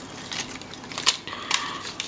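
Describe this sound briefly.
Scattered small crunches and clicks of people eating and handling snacks.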